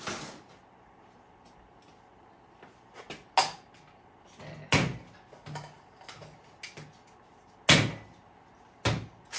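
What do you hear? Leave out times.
Hard objects knocking and clattering as tools and items are handled and set down on a workbench: about five sharp knocks spread through the stretch, with smaller clicks and a rag rustling between them.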